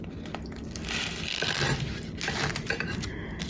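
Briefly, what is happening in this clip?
Knife sawing through a sandwich's toasted bun with a crispy crust, giving a crackly crunch.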